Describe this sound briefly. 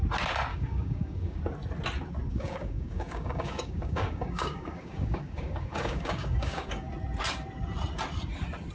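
Irregular clicking and clattering of small clear plastic containers, lids and metal tins being handled, knocked together and set down on a wooden floor by a toddler rummaging in a drawer.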